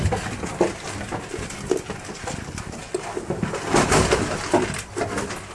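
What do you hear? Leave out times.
Goats eating dry corn kernels from a metal pan, with irregular crunching, clicks and scraping against the pan.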